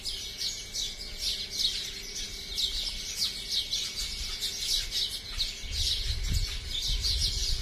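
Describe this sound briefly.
A flock of house sparrows chirping together in a roost tree, a dense, unbroken chorus of many overlapping chirps. This is the communal chirping of sparrows settling in to roost for the evening.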